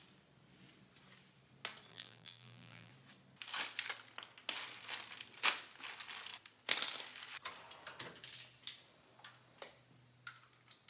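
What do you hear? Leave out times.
Metal hand tools clinking and tapping: a wrench turning and knocking against the bolts and transmission case as a VW transmission is bolted into the chassis, in irregular bursts of sharp clicks.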